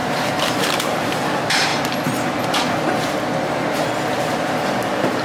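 Steady room noise of a small takeout shop with faint background voices and a faint steady hum. A few short rustles or clicks come about a half, one and a half and two and a half seconds in.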